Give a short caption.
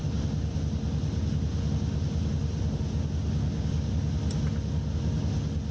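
Steady low drone of a fishing trawler's engines and deck machinery running.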